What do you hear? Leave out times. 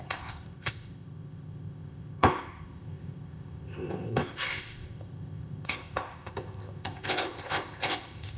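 Metal clinks and taps from handling an aluminium rod-and-plate optical assembly: the finder scope lifted off its mount and hex-key tools picked up and set down.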